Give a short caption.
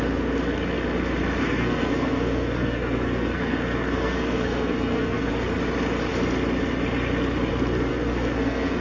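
Steady low drone of a ship's engine working on the harbour water.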